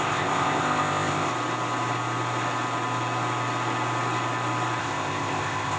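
Milling machine running steadily with its spindle turning free above the work, not cutting: an even hum with a constant high whine.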